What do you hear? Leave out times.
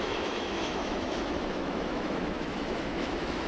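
Air France Airbus A380's four Engine Alliance GP7200 turbofans roaring as the airliner passes low on final and lands.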